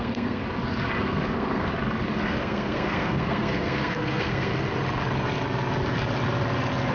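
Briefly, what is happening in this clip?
Piston engines and propellers of World War One replica biplanes droning overhead, a steady hum that slowly grows louder.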